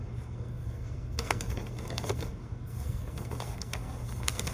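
Christmas wrapping paper crinkling and crackling in a cardboard box as a cat noses through it and a hand reaches in, in two spells of crackles, about one and a half seconds in and again near the end, over a low steady hum.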